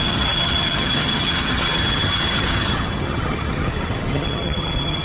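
Street ambience in a narrow urban market street: a steady low traffic rumble and a broad hiss that eases a little about two and a half seconds in, with a thin steady high whine through much of it.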